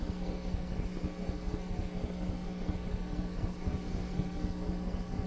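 Steady electrical mains hum on the courtroom audio feed, one unchanging low buzz with a faint static hiss.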